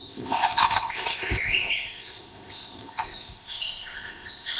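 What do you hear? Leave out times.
Water trickling and splashing, with scattered small knocks and rustles, and a few short, high bird chirps.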